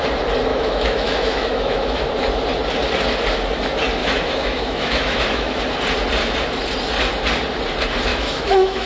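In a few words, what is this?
freight train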